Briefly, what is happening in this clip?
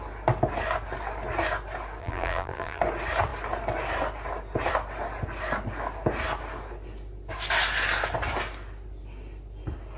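Metal fork stirring and scraping a thick batter in a bowl: a quick run of small scrapes and taps.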